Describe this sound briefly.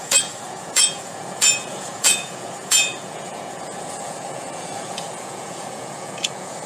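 Steel hammer striking rebar on a Doyle steel anvil, each blow ringing.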